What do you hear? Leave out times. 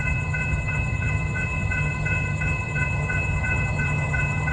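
Grade crossing bell ringing steadily over the low rumble of an approaching Florida East Coast Railway train, which slowly grows louder.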